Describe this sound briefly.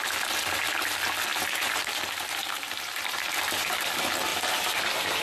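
Thin ivy gourd slices deep-frying in hot oil in a cast-iron kadai, a dense crackling sizzle from a freshly added batch, while a wire spider strainer stirs through the oil.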